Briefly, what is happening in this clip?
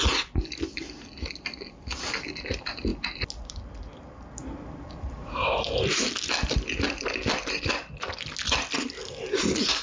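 Close-miked eating sounds: black bean sauce noodles slurped in several long pulls, between wet, sticky chewing.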